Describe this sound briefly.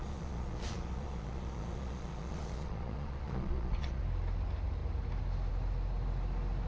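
Rollback wrecker truck's engine running steadily.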